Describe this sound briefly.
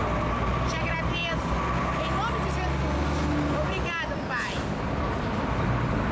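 Heavy highway traffic noise, steady throughout.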